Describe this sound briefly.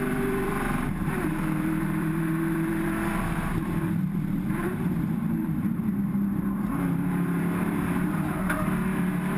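Race car engine heard from inside the cockpit at racing speed, its pitch repeatedly climbing under acceleration and dropping back at gear changes and braking, again and again over the lap.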